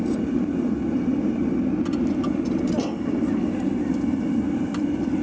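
Gas forge burner running steadily with a low, even rushing noise, with a few faint light clicks about halfway through.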